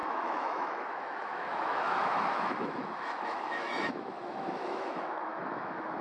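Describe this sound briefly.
Steady traffic noise of lorries and cars passing on a dual carriageway: tyre roar and diesel engine noise that swells as trucks go by and shifts abruptly several times.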